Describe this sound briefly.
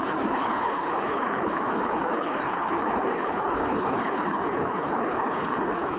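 Jet engines of a British Airways Airbus A380 and the Red Arrows' Hawk jets flying past together in formation: a loud, steady rush of jet noise.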